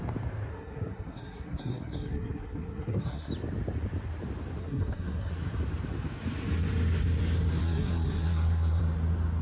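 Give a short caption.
Wind buffeting the phone microphone outdoors as an uneven low rumble.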